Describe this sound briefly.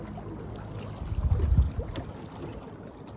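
Water burbling and lapping around a kayak carried along by stream current.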